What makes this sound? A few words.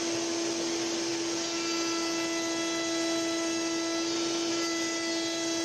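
router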